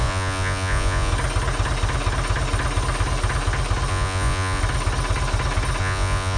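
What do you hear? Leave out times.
Isuzu 4BA1 four-cylinder diesel engine running at a steady speed, with an even diesel firing rhythm. It is direct-coupled to a two-stage water pump.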